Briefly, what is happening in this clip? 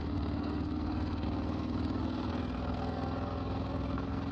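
Vincent 1000cc V-twin motorcycle engine running through an open straight-through exhaust while being ridden.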